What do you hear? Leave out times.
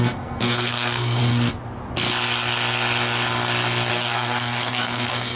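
Electric arc of a homemade arc furnace buzzing and crackling with a strong mains hum as it melts cobalt powder into a bead.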